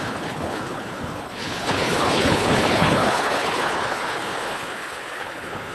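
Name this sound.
ocean waves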